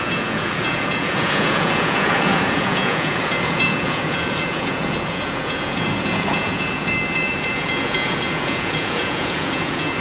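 Motor yacht under way: a steady rumble of its engines and the churning water of its wake at the stern, with a faint high whine that comes and goes.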